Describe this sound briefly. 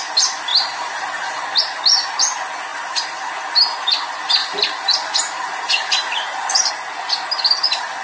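Young male sunbird (kolibri ninja) singing non-stop: rapid runs of short, high chirps and twittering notes, some sliding in pitch, over a steady background hiss.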